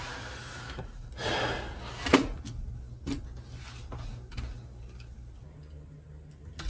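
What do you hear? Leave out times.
Typing on a computer keyboard.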